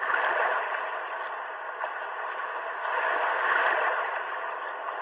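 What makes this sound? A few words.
rushing noise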